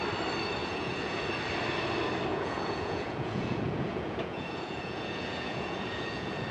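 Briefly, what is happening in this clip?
Freight car wheels squealing in several steady high tones as the cars roll through a curve, over a rumble of wheels on rail.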